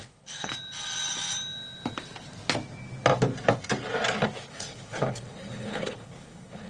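Electric doorbell ringing once for about a second, followed by a run of clicks and knocks as a door lock and handle are worked and the door is opened.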